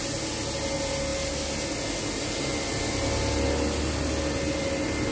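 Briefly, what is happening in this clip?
CNC vertical machining centre cutting a steel die block.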